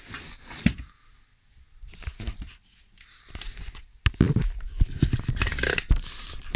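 Handling noises from assembling a canister vacuum cleaner: the hose connector and metal extension wand being fitted together, with plastic clicks, knocks and scrapes. The handling gets louder and busier in the second half. The vacuum motor is not running.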